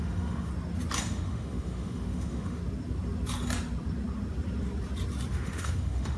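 A knife cutting through a raw bitter melon: several crisp, short crunches a second or two apart, over a steady low rumble.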